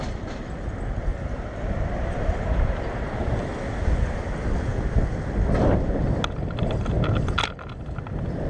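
Wind rumbling across an action camera's microphone while cycling through city traffic. A few sharp knocks and clicks come near the end.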